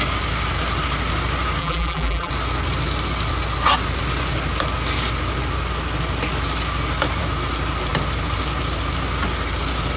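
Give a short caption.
Halved Cavendish bananas frying in cooking oil in a pan: a steady sizzle with occasional sharp clicks and pops.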